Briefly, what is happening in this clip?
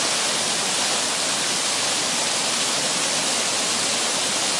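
Steady rush of falling and splashing water from a large garden fountain's tall jets and stone cascade.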